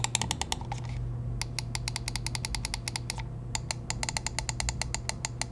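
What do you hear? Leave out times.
Ninjutso Sora wireless gaming mouse's buttons clicking: scattered single clicks and several fast runs of rapid clicks, over a low steady hum.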